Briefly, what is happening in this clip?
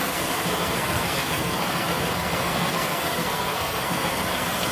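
Tractor engine running steadily under load while a tractor-mounted SP61 road-shoulder milling machine grinds into the verge soil.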